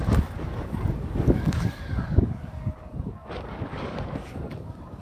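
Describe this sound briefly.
A horse cantering a show-jumping course on a sand arena.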